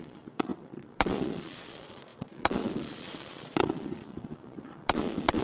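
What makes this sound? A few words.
fireworks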